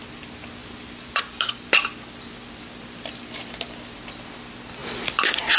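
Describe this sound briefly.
Metal spoon clinking against a stainless steel mixing bowl as baking powder is spooned over raw chicken wings.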